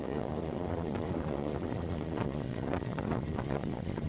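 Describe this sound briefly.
Wind buffeting the microphone on a moving motorcycle, with the engine and road noise running underneath.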